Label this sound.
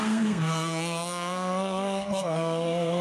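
rally car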